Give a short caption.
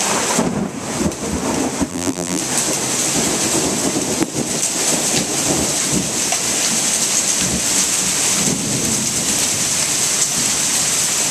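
Heavy rain pouring steadily in a thunderstorm, growing louder in two steps.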